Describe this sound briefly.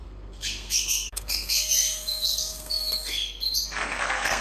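Sun conure giving short, high chirps and squawks while it is handled.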